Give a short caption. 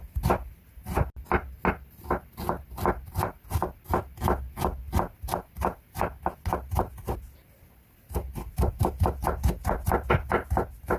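Chef's knife mincing julienned carrot on a wooden cutting board.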